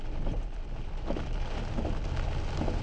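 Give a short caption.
Heavy rain pelting a moving car's windshield and roof, heard from inside the car, with a low rumble of engine and road noise underneath. The sound changes abruptly several times as separate stretches of driving are cut together.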